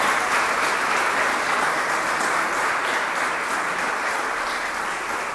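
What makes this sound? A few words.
applause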